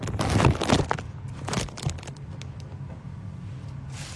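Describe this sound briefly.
Thin plastic carrier bags crinkling and rustling as hands open and handle them.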